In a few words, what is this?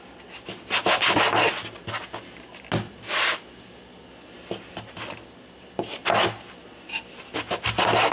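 bench scraper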